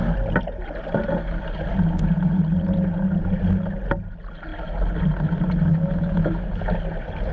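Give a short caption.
Muffled underwater drone of a research vessel's engine and propeller, picked up through a pole-mounted GoPro's housing, with water rushing past the housing. The hum stays steady throughout, dipping briefly now and then.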